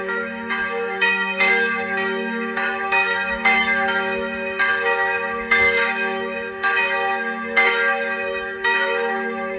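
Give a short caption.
Swinging church bells ringing to call a service.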